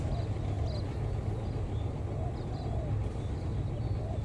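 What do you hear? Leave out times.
KAI diesel-electric locomotive's engine running with a steady low rumble, holding power before pulling away.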